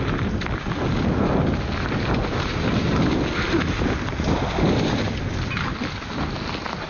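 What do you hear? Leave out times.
Wind rushing over the microphone during a fast downhill descent, a steady low rumble broken by scattered clicks and rattles.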